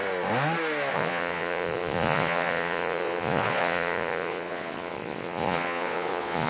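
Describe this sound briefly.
Two-stroke chainsaw engine revved again and again.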